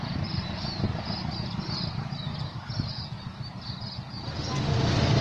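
Low, steady rumble of a distant passenger train moving away across open fields, with wind noise and faint high chirps about two to three times a second. About four and a half seconds in, a louder rush of noise sets in and keeps building.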